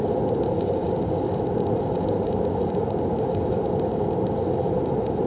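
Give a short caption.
Stick arc welding on cast iron with a 1/8-inch nickel electrode.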